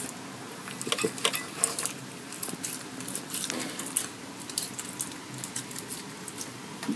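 Small yorkie-schnauzer mix dog eating from a stainless steel bowl: faint chewing and scattered clicks, with a few louder short sounds near the end.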